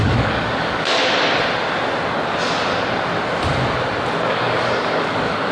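A low thump at the start, then a louder, sharp knock about a second in that rings off briefly, and another low thump past the middle, over steady hall hiss.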